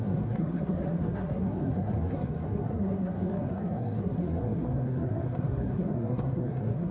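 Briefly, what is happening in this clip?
Bus engine and road noise heard from inside the cabin while climbing a mountain road.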